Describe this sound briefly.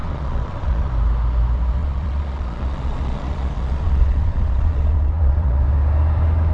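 A car driving on the road: a low engine hum under steady tyre and road noise.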